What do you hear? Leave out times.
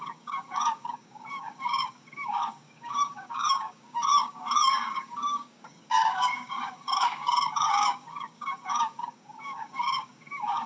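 Cranes calling.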